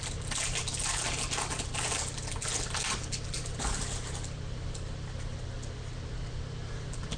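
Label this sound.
card pack wrapper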